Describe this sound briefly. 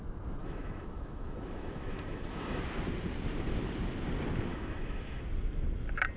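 Wind buffeting an action camera's microphone in tandem paraglider flight: a loud, low noise that swells and eases in gusts.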